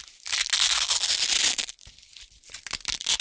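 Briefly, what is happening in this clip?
Hook-and-loop (Velcro) fastener strips peeled apart by hand again and again.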